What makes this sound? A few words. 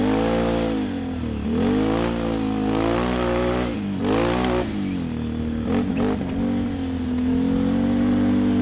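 ATV engine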